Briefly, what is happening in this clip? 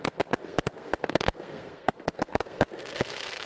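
Lesli 'Pulp Fiction' 56-shot fireworks cake firing: a single shot.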